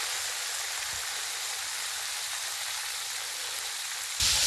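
Quail pieces and a chicken drumstick deep-frying in a wok of hot oil, the oil sizzling steadily. Near the end the sizzle suddenly gets much louder.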